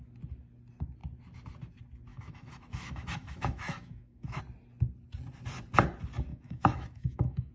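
Kitchen knife slicing a raw breadfruit into thin slices on a wooden cutting board: scraping cuts through the firm flesh and irregular sharp taps of the blade on the board, the loudest a little past the middle.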